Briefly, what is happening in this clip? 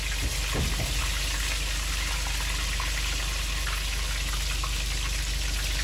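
Flautas deep-frying in a pan of hot oil: a steady sizzle of bubbling oil.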